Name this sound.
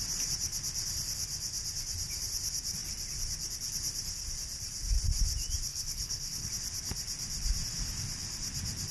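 insects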